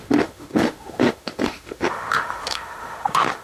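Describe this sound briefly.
Dry sawn chalk being chewed close to the microphone.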